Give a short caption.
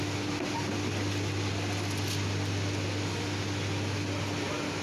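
Steady low hum of factory machinery.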